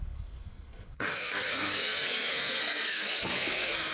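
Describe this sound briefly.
Knocks and clatter of wooden boards being handled.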